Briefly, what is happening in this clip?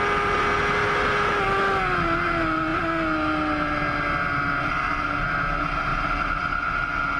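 BMW S1000RR's inline-four engine running at high revs with wind rush over the microphone.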